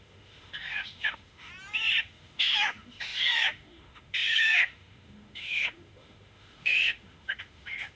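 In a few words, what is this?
chicken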